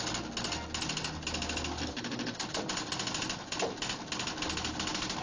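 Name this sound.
teleprinter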